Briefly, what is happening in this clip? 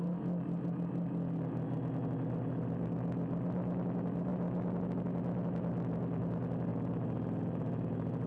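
DJI Phantom quadcopter's motors and propellers buzzing steadily, heard close up from the camera mounted on the drone.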